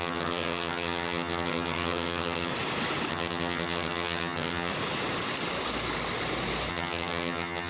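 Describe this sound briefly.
Shallow river rushing steadily over rocks, a constant even water noise.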